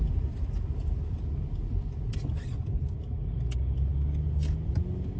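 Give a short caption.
Road noise and engine rumble inside a moving car's cabin, a steady low rumble throughout. A voice is heard briefly a few times.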